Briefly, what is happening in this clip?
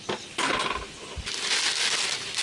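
Pots and utensils being handled while cooking.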